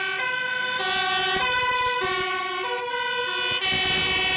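Two-tone sirens of Dutch fire engines turning out on an emergency call, the high and low notes alternating steadily, with more than one siren overlapping.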